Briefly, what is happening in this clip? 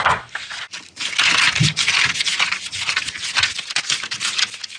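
Paper pages of a Lego instruction booklet being leafed through quickly: a continuous crackling rustle of turning pages full of small flaps and ticks.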